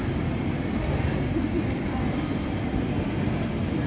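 Steady low rumble of city background noise, like distant traffic, with no distinct events.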